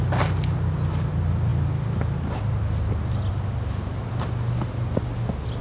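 Footsteps walking on dirt and grass, scattered soft steps and scuffs over a steady low rumble on the microphone.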